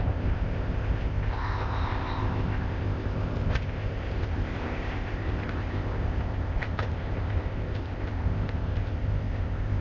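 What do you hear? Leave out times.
Wind buffeting the microphone of a mountain bike in motion, with steady tyre noise on a dirt trail and scattered faint clicks and rattles.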